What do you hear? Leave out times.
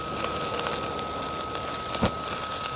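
Steady hiss and faint crackle of a BioLite Campstove 2+ burning wood pellets with burgers sizzling on its grill top and its fan running on low.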